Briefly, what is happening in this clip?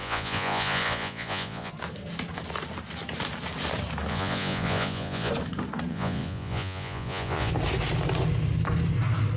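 A stiff brown paper envelope being handled and opened by hand.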